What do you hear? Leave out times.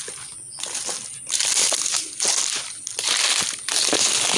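Footsteps crunching through dry fallen oil palm fronds and leaf litter.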